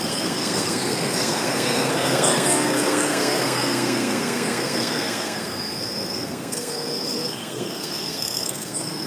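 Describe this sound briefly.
A steady chorus of insects chirring in a fast, even pulse on one high pitch.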